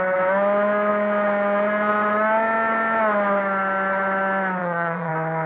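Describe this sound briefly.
Multiplex EasyStar 3 RC plane's brushless electric motor and pusher propeller whining in flight, heard from on board. The pitch steps down and up several times as the throttle changes.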